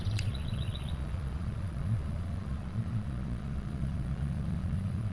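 Steady low rumble of wind buffeting the microphone, with a single sharp click about half a second in as the air rifle is handled between shots.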